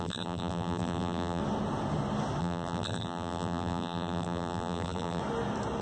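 Steady low background hum with two faint clicks, one near the start and one about three seconds in.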